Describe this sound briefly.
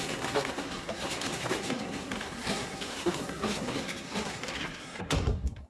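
Wooden planks tumbling down and clattering onto a pile on a wooden floor: a dense stream of wooden knocks and cracks, ending in a heavier crash that is the loudest moment.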